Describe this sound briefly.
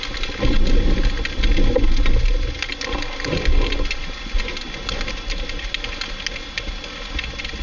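Underwater ambience with steady fine crackling.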